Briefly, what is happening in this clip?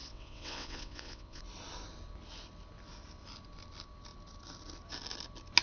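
Leatherworking at a cutting mat: a scratch awl scribing lines along a paper pattern on vegetable-tanned leather, and a knife slicing the leather along a steel ruler, heard as scattered short scraping strokes. A few sharp clicks come in between.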